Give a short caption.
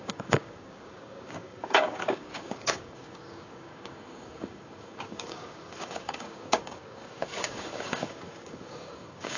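Plastic clicks, knocks and short rattles from a Hoover Turbopower 2 upright vacuum cleaner being handled by hand while switched off, its bag compartment opened and worked.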